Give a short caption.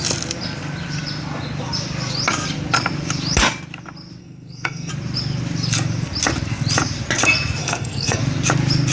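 Cleaver chopping green onions on a wooden cutting board.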